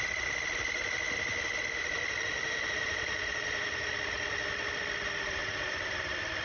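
Small electric motor of a toy-grade RC monster truck whining at steady throttle while the truck sits stuck nose-up against a snow pile, its pitch slowly sinking.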